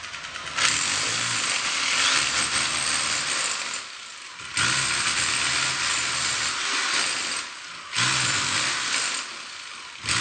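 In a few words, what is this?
rotary hammer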